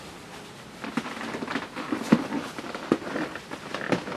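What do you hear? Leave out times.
Shiny nylon clothing rustling and crinkling as a satin-like football jersey is pulled on over a padded nylon jacket and trousers, with scattered sharp crackles from the fabric.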